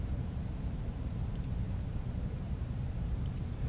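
A few faint computer mouse clicks: one about one and a half seconds in and two more close together near the end, over a low steady room hum.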